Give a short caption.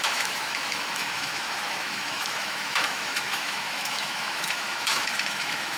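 Steady rain falling as a soft, even hiss.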